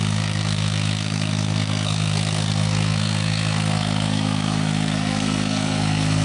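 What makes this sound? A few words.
diesel engine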